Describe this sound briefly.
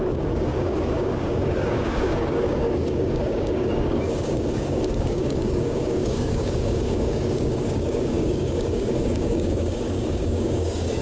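Steady wind and road rush on an action camera's microphone while a road bike is ridden at about 30 km/h. Motor vehicles pass several times, each one swelling and fading.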